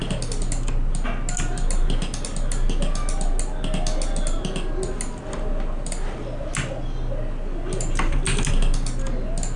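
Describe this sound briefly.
Irregular clicks of a computer keyboard and mouse as vertices are selected and moved in Maya, over a steady low electrical hum.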